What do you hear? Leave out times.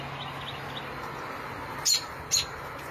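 American robin giving short, sharp alarm calls, about seven of them at irregular intervals, as a parent defends its nest of hatchlings.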